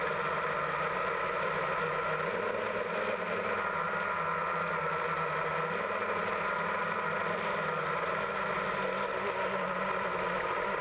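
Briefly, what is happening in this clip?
Drone's electric motors and propellers running steadily in flight, a constant multi-tone whine that wavers slightly in pitch, heard close up from the onboard camera.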